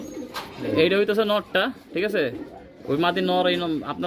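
Domestic pigeons cooing in short phrases, mixed with a man's voice.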